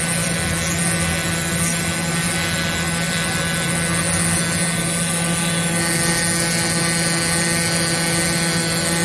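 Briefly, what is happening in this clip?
Pneumatic air scribe (air pen) buzzing steadily as its stylus chips rock matrix away from around an ammonite, with a hiss of air over the buzz.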